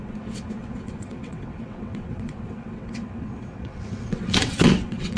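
Hand-work handling noise: scattered faint clicks, then a brief rustle ending in one sharp click about five seconds in.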